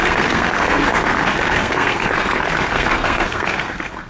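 Crowd applause: many hands clapping in a dense, steady patter that fades out near the end.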